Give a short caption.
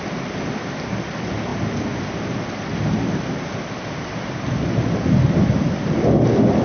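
Steady heavy rain.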